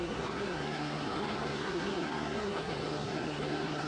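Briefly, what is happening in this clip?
TYM compact diesel tractor engine running steadily while working its hydraulic front-loader attachments.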